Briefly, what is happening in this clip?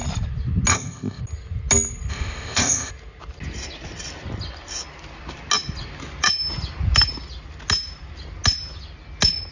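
Steel pipe stakes being hammered into the ground.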